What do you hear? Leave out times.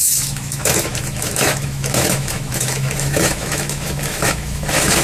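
Plastic courier mailer bag and its packing tape crinkling and tearing as the parcel is ripped open by hand, in irregular crackles and sharp rips.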